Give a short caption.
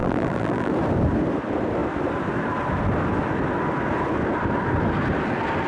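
Jet airliner engines running, with faint whining tones that glide slowly downward, mixed with heavy gusting wind buffeting the microphone.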